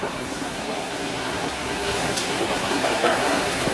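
Steady low hum and room noise of a live club stage with faint crowd chatter, the band not yet playing.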